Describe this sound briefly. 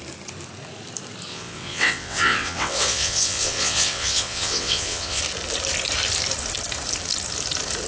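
Potato-and-onion pakoras deep-frying in hot oil in an iron kadai.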